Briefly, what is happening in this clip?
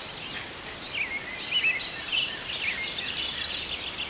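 Birds chirping in clusters of quick calls, over a steady, high-pitched insect buzz.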